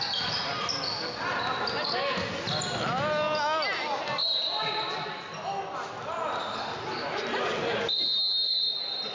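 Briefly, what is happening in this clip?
Basketball game in a gym: players and spectators shouting and calling out across the echoing hall, with the ball bouncing on the court.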